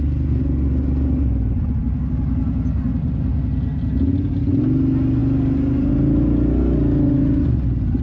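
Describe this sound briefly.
Off-road vehicle engine running under changing throttle, its pitch rising and falling again and again as it is ridden, with a few short knocks.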